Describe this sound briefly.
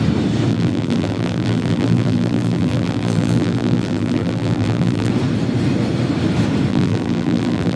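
Freight train of container wagons rolling past close by: a loud, steady noise of steel wheels running on rail.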